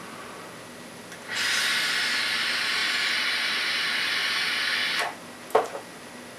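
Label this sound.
vape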